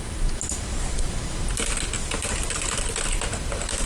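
Typing on a computer keyboard: a rapid run of key clicks starting about one and a half seconds in, after a couple of faint clicks about half a second in.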